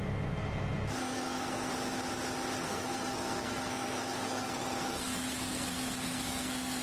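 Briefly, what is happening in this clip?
John Deere tractor engine running steadily while its grain cart's auger unloads shelled corn into a semi trailer.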